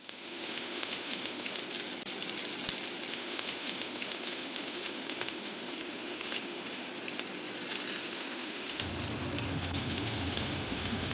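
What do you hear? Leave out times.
Marinated galbi sizzling on an electric grill: a dense, steady sizzle full of sharp crackles and pops.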